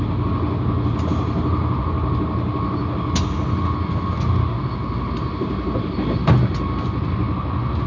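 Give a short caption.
Running noise of a TGV inOui high-speed train heard from inside the carriage: a steady rumble of the wheels on the rails with a faint steady whine. A few sharp clicks or knocks cut through.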